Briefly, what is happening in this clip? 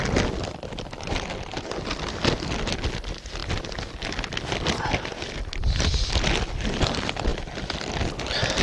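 Crackly rustling and crinkling of a plastic-lined sack of treated straw being handled and tied shut, with many small irregular crackles.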